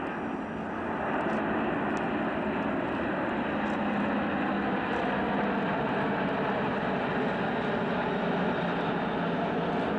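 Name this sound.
jet airliner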